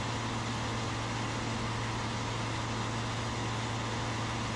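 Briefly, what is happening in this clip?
The 100-hp Rotax 912ULS four-cylinder engine and propeller of a Zenith STOL CH 701 running steadily in flight, with a constant low drone and rushing air.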